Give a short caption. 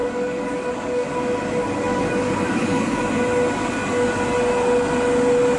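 SBB ICN tilting electric intercity train pulling into the station and slowing alongside the platform, its electric drive whining with steady tones over the running rumble.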